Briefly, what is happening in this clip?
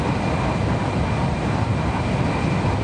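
Interior cabin noise of a Kyushu Shinkansen Sakura bullet train running on the line: a steady, even rumble of wheels, track and air.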